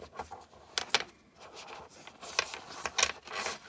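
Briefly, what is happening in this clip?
A deck of matte-finish tarot cards being shuffled by hand, riffled and shuffled overhand, with irregular card snaps and slaps and papery sliding between them.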